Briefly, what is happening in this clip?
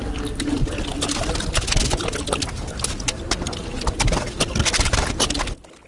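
Close-miked wet eating sounds: lip smacking, sucking and chewing as saucy fish is eaten off the fingers.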